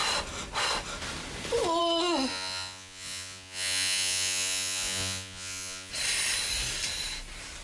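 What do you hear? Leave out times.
A woman in active labour breathing through a contraction: a run of short, quick breaths.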